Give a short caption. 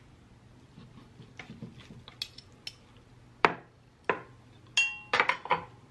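Metal knife and fork clinking and scraping on a ceramic plate while cutting into chicken and taking bites, with chewing between.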